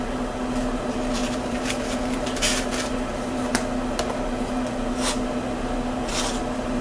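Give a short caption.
Hands handling sticky, sugar-coated Peeps marshmallows.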